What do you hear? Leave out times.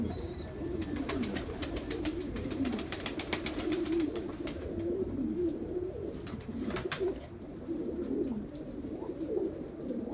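A flock of domestic pigeons cooing, many low overlapping coos without pause, with a few sharp clicks and some faint high chirps here and there.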